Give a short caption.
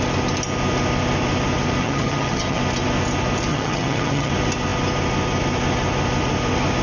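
Steady hum of ship's engine-room machinery, with several constant tones.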